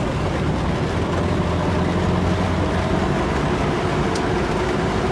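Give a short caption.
Steady engine hum and road noise of a moving car, heard from inside its cabin, with a faint tone that rises slowly in pitch.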